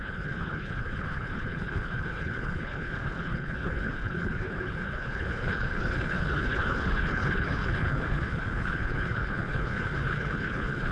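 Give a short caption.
Steady riding noise from a moving bike: wind rushing over the microphone with road rumble underneath.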